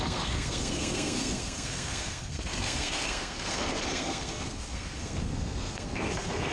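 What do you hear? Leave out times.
Heavy wind buffeting the microphone from riding downhill at speed on a snowboard, with the board's base and edges hissing and scraping over the snow in surges.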